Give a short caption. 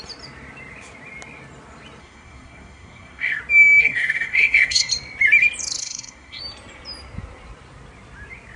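A songbird singing in the pre-dawn dark.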